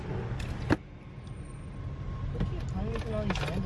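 Steady low rumble of a car's engine and road noise heard inside the cabin, with one sharp click about a second in and faint talking in the second half.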